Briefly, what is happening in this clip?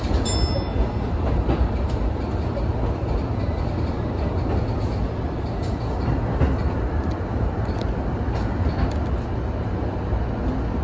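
Electric commuter train heard from inside, behind the driver's cab, rolling slowly along a station platform to its stop: a steady low rumble of wheels and running gear with a few faint clicks.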